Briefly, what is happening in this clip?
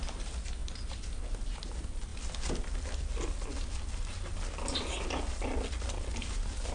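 Pekingese puppies play-fighting, giving short little vocal noises in scattered clusters, mixed with small scratching and scuffling sounds of paws on the pen floor.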